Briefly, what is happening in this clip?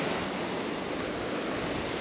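Surf breaking and washing against the rocks of a jetty: a steady, even rush of waves.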